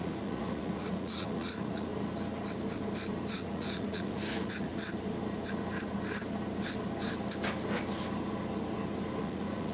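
Barber's hand tools working at the back of a customer's neck: a run of quick, short scraping strokes close by, about three a second, stopping near the end.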